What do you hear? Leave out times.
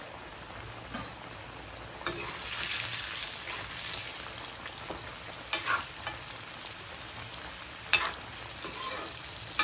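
Hot oil in a steel kadai bubbling and sizzling steadily as chicken popcorn deep-fries.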